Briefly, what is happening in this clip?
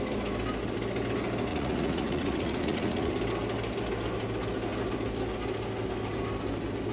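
Three-phase electric grain conveyor running with grain flowing through it into a sack: a steady, dense rattle over a low motor hum.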